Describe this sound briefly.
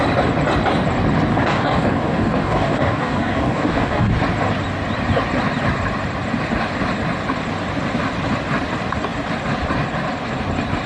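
A passenger train's coaches rolling past, their wheels clattering over the rail joints in a quick, steady rhythm.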